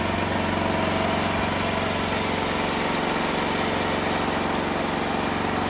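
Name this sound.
generator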